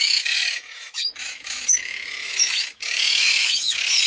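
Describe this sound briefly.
A flock of parrots and parakeets chirping and chattering, many calls overlapping, with scattered short clicks among them.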